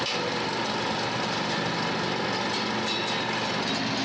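Film projector running, a steady mechanical whir with a low hum, and a short click about a quarter second in.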